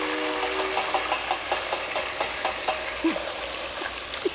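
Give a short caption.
Seasoned chicken pieces deep-frying in a pot of oil heated to about 370°F.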